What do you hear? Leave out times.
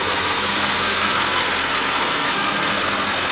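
A vehicle engine running steadily with a constant drone.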